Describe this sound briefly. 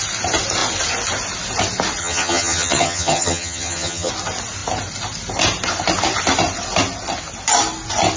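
Spatula scraping and tapping against a frying pan as egg is scrambled with chopped vegetables.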